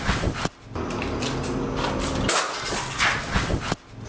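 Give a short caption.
Knocks and a clattering rattle, with a low steady hum between them.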